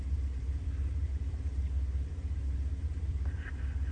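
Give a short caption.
Jeep Wrangler TJ engine idling, heard from inside the cab as a steady low rumble with a faint hum above it.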